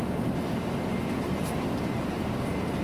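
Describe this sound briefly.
Steady running rumble of a 300 series Shinkansen at high speed, heard inside the passenger cabin: wheels on rail and air rushing past the car body, deep and unchanging.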